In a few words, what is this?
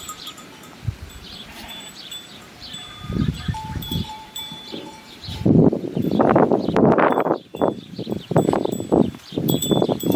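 animal bell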